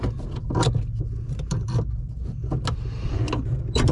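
Light metallic clicks and scrapes of a screwdriver working a receiver-hitch pin clip off the clutch master cylinder pushrod at the clutch pedal, with a louder sharp click about four seconds in. A steady low hum runs underneath.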